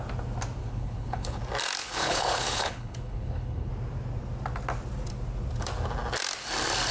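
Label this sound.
power driver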